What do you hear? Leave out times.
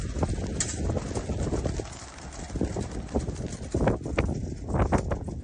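Racing pigeons' wings clattering as flocks burst out of opened metal release crates and take off, mixed with the knocks of crate doors and lids, in a continuous irregular racket of flaps and knocks.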